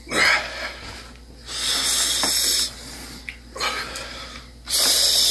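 A man breathing hard, hissing air in and out through his mouth in several loud breaths, with a short falling vocal sound at the start. It is a reaction to the mouth burn from an extremely hot chili chocolate bar.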